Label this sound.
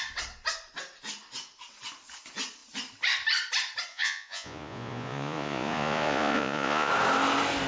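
dog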